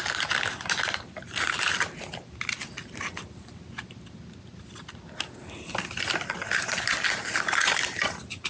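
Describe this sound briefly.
Paper and thin plastic wrapping of a Mini Brands toy capsule being handled, crinkling and tearing in irregular bursts as it is unwrapped.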